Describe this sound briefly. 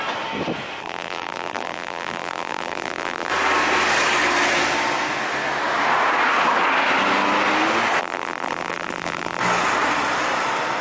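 Level-crossing warning signal beeping in an even two-tone pattern while a CSR electric multiple unit runs past on the rails, with repeated swells of wheel and rail noise.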